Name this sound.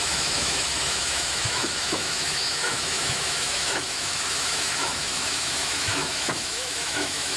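steam train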